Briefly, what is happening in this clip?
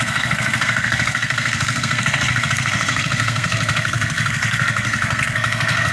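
Kentavr MB 2060D walk-behind tractor's 6 hp single-cylinder diesel engine running just after being pull-started, with a steady diesel clatter.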